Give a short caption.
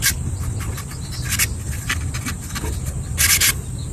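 Short, irregular scraping rubs as fingertips press and smooth white cement paste into screw holes on textured cement siding boards, with faint bird chirps now and then in the background.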